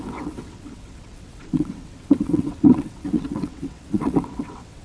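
Two European badgers squabbling over food at close range: a run of short, low, rumbling grunts and scuffles, loudest about two and a half seconds in, as one shoves the other away from the peanuts.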